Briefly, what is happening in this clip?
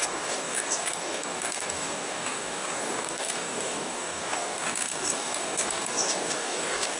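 Scattered light clicks and taps, irregular and in small clusters, over a steady background hiss with a faint high whine.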